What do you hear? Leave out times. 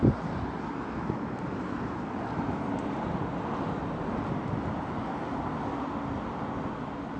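Steady distant city street traffic.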